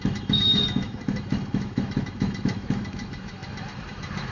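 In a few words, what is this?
motorcycle engine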